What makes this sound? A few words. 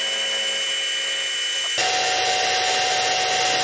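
milling machine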